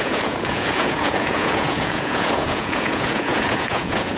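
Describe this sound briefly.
Bicycle rolling over fresh snow: a steady rushing noise from the tyres and wind on the microphone, dotted with many small crackles and rattles.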